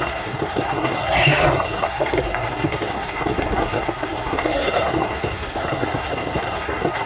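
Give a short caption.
Orphaned kittens meowing.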